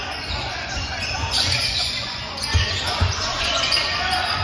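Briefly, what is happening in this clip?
Basketball being bounced on a hardwood gym floor during play, with indistinct voices of players and spectators, all echoing in the large gym.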